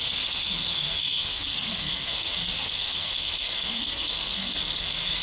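Garden-hose sprinkler spraying a fine mist: a steady hiss that swells briefly about one and a half seconds in.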